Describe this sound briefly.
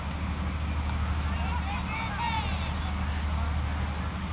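A steady low rumble.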